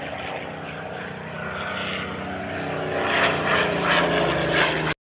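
Single-engine propeller plane flying low, its engine drone building steadily louder. Just after five seconds the sound cuts out abruptly and is replaced by a loud, even rushing noise.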